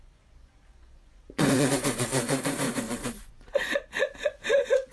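A man making loud snoring noises with his voice, imitating a mouth breather asleep: a long rasping snore starting about one and a half seconds in, a run of short choppy snorts, then another long snore near the end.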